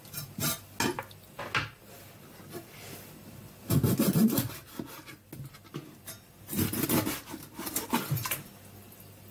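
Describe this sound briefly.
Kitchen knife scraping and cutting small fresh sardines on a tray.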